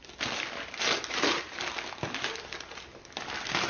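Wrapping and tissue paper being crumpled and rustled as a present is unwrapped, in a run of crinkling bursts that are loudest in the first half and again near the end.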